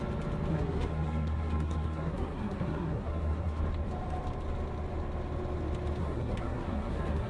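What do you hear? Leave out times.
MCI D4500 coach's Detroit Diesel Series 60 engine running steadily under way, heard inside the passenger cabin: a low drone with a slow, regular throb, over road and body noise.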